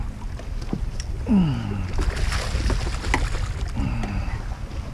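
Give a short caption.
A hooked bass splashing and thrashing at the water's surface beside the boat as it is played and netted.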